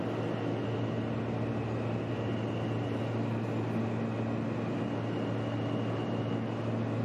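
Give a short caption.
The inside of an R160A subway car running through the tunnel: a steady, loud rumble of wheels on rail with the steady hum of the car's propulsion.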